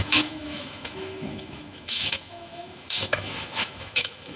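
Sharp, irregular clicks and taps of gear shift parts being fitted by hand into the open aluminium crankcase of a Hero Honda HF Deluxe engine. Two louder clicks come about two and three seconds in, with a few lighter taps after them.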